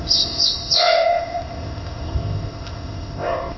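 Ashy prinia singing: three sharp, high notes about a third of a second apart. Right after them comes a lower, drawn-out animal call lasting about a second, and a short one of the same kind near the end.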